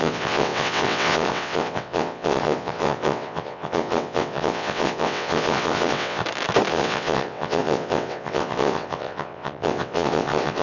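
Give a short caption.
Jorge Tarantula 100-shot, 20 mm rapid-fire firework battery going off: a continuous train of sharp shots and bursts.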